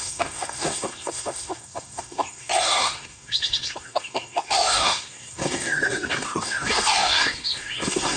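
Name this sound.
rooster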